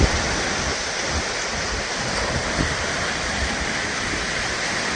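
Sea surf washing steadily on the shore, with wind buffeting the microphone in short low thumps.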